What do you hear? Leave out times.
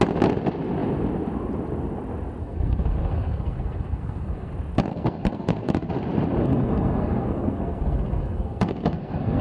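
Aerial fireworks going off.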